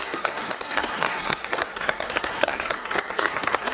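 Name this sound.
applause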